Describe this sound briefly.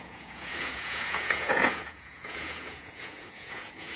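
Large foam car-wash sponge squeezed and kneaded by hand in soapy water: wet squelching and crackling suds, with water splashing back into the tub. It comes in repeated swells, with a few sharp wet clicks.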